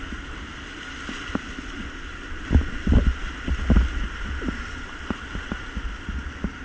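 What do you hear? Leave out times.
Rushing whitewater around an inflatable kayak, with repeated short knocks and splashes from paddle strokes and waves hitting the boat.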